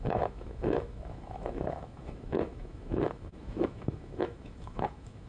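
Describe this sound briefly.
A person chewing white eating chalk.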